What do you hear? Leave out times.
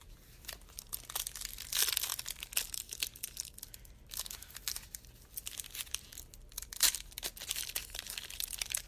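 Trading-card pack wrappers crinkling and tearing as packs are opened and handled, an irregular crackling rustle with a few sharper snaps.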